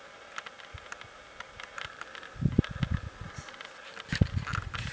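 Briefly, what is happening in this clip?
Insects buzzing steadily.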